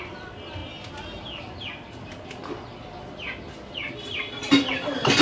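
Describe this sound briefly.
Leaves and stems rustling as sour leaves are stripped from their stalks by hand into bowls.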